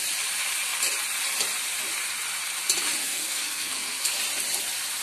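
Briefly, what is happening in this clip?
Potato chunks sizzling in hot oil in a steel kadai while a spatula stirs and scrapes them, sautéing them with the spice masala.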